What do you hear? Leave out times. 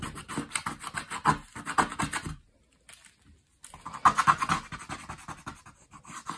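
Scratch-art coating being scraped off a card page with a small handheld tool, in rapid back-and-forth strokes that pause briefly a few times.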